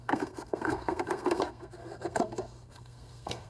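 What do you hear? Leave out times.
Irregular clicks, knocks and rustling of parts being handled as vacuum lines are unclipped and the intake air filter housing is worked loose from the engine, over a steady low hum.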